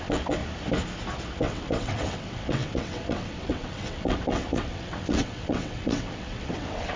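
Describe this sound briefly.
Dry-erase marker writing on a whiteboard: a run of short, irregular taps and strokes as the marker touches down and forms characters.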